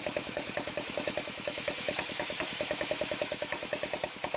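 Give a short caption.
Table circular saw ripping a block of jackfruit heartwood lengthwise into planks, over the steady, rapidly pulsing run of the engine that drives it.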